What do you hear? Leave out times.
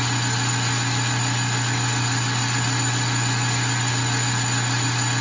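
Metal lathe running steadily as a carbide tool cuts 12L14 leaded free-machining steel, a steady hum with one strong low tone.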